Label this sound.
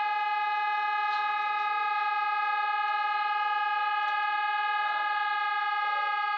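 siren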